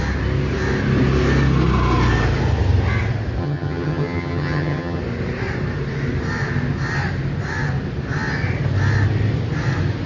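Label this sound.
crow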